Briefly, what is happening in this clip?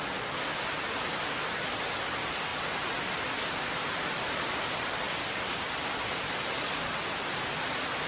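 Heavy rain falling, a steady dense hiss that holds even throughout, with no thunder.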